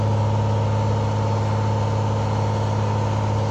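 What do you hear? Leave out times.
FDNY fire engine and ladder truck diesel engines running as the rigs pull out.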